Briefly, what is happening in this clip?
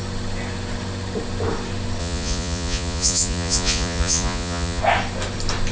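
Scattered light clicks and taps of small metal parts as an Armscor airgun's trigger housing is fitted together by hand and with a screwdriver.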